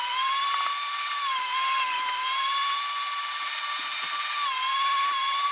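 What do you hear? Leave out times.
Electric 575-watt meat grinder's motor running with a steady high whine as meat is pushed through it with the plunger, its pitch dipping briefly now and then under the load.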